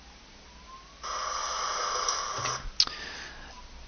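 A roller garage door lifting, heard faintly as playback through computer speakers, for under two seconds starting about a second in, followed by a single sharp click.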